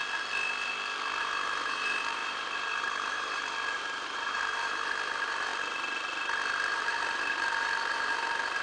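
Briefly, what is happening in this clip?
Reciprocating saw with a Diablo Amped Demo Demon blade cutting steadily through quarter-inch-thick steel pipe: a continuous metal-sawing rasp with a few steady high ringing tones over it.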